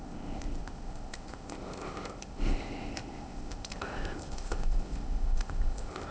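Utility knife blade picking and scratching at the edge of a model decking piece to lift its peel-off backing: irregular small scratches and clicks.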